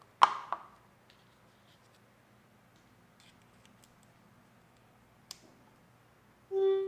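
Unboxing and handling of the small Luna Display adapter: a sharp knock as the box is opened, then a few faint clicks as the adapter is plugged into a laptop port. Near the end a short steady tone sounds for about a second.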